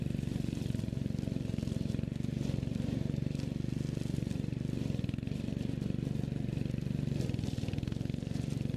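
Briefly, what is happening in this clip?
A wheeled string trimmer's 6.5 hp four-stroke engine runs steadily while its nylon line head cuts vegetation, with scattered ticks.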